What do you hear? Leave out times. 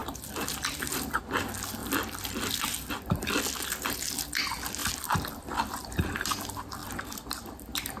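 Close-up chewing of a mouthful of rice and curry eaten by hand, with many short, irregular mouth clicks and smacks. Between bites come the soft sounds of fingers mixing rice and curry on the plate.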